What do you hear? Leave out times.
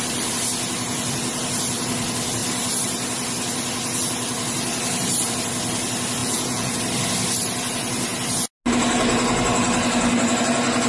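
Paint spray gun hissing as it sprays, over the steady hum of the air compressor that feeds it.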